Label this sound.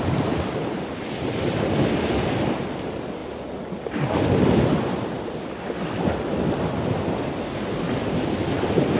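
ocean waves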